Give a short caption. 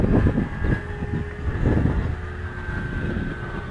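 Distant electric RC model airplane's motor and propeller whining high overhead, a faint steady tone that drifts slightly in pitch, with gusts of wind buffeting the microphone.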